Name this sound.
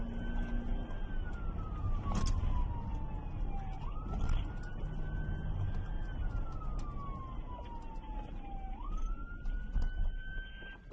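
police siren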